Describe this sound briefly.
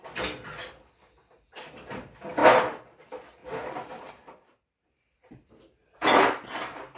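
Steel wrenches and a small bearing puller clinking and clattering against each other and the aluminium transfer case as the puller is set on the front output shaft bearing and tightened.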